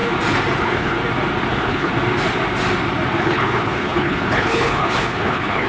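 Fired package-type steam boiler and its plant running with a steady mechanical noise, with short hissing swishes coming in pairs three times.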